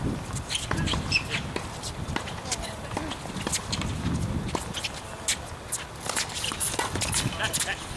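Tennis ball sharply struck by rackets and bouncing on a hard court during a point, a quick run of knocks after the serve about five and a half seconds in, with players' shoes scuffing. A steady low rumble runs underneath.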